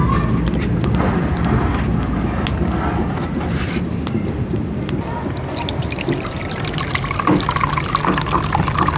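Coconut milk pouring through a wire-mesh sieve into a ceramic bowl, trickling and splashing, heavier from a little past the middle. Scattered sharp clicks in the first half.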